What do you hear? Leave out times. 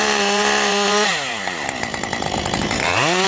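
Husqvarna 550 XP two-stroke chainsaw revving up to full throttle and back down in several bursts while cutting into an icy fir trunk.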